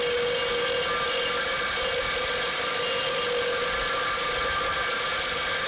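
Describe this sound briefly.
Reciprocating saw running steadily with a Milwaukee Torch Nitrus Carbide blade rasping through a steel pipe. The saw is worked one-handed, so the blade cuts slowly under little more than the saw's own weight.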